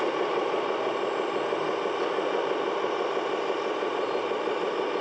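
Steady diesel-engine running sound from the sound units of radio-controlled scale construction models, a model wheel loader working beside a model dump truck.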